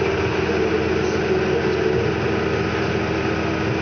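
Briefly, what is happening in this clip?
An engine idling, a steady, unchanging drone.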